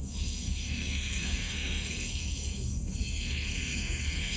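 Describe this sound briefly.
Noise played through a Krohn-Hite 3202 analog filter set to high-pass and heard through a small desktop speaker.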